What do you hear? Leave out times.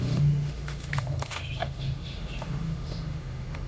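A steady low engine rumble, with scattered light clicks and taps over it.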